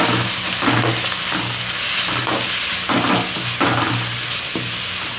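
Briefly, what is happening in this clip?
Sliced onions and green chillies sizzling in hot ghee and oil in an aluminium kadai, stirred with a spatula in repeated strokes that scrape across the pan.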